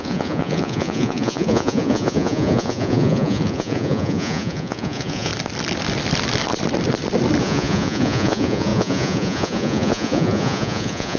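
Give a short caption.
Fireworks and firecrackers going off in a dense, unbroken run of bangs and crackles.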